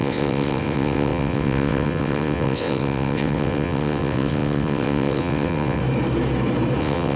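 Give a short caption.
Steady loud roar of a high-pressure gas burner firing under a wok, with occasional sharp clinks of a steel ladle against the wok and the metal serving bowl as spicy fish stew is ladled out.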